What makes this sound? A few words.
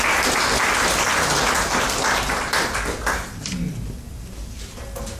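applause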